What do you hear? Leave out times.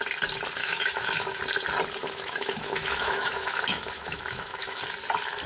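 Whole fish frying in hot oil in a steel pot.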